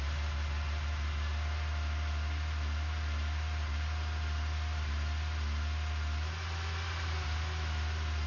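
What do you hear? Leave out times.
1973½ Porsche 911T's air-cooled 2.4-litre flat-six started cold.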